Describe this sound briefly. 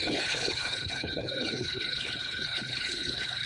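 Low, steady engine drone from motorbikes and a heavily loaded truck labouring uphill, with wind buffeting the microphone of the moving bike and a steady high whine over it.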